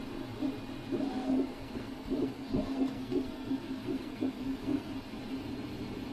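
Original Prusa i3 3D printer's stepper motors singing as the print head moves: a steady low hum with short, uneven tones stepping and gliding up and down in quick succession.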